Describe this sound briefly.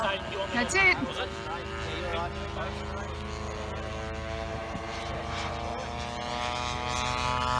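Engine and propeller of a radio-controlled F8F Bearcat warbird model flying past.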